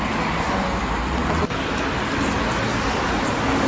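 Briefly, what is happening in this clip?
Street traffic noise: a steady low rumble of passing road vehicles.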